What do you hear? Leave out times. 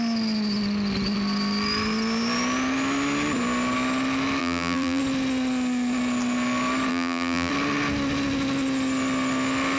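Race car engine heard from the onboard camera, the Toyota 2.0-litre turbocharged four-cylinder of a Super Formula Dallara SF14, running at high revs.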